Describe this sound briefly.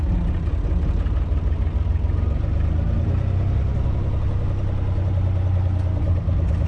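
Universal U445 DT tractor's four-cylinder diesel engine running steadily as the tractor drives along, heard from inside its cab.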